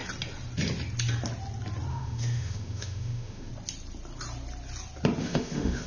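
A person eating rice and curry by hand: chewing and wet mouth noises with small clicks and taps, and a low hum for a couple of seconds about half a second in.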